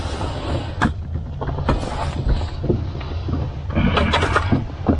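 Handling noises from a wooden fish-measuring board with a metal ruler and a whitefish: scattered clicks and knocks, one sharp knock about a second in, and a busier spell of scraping and rustling about four seconds in.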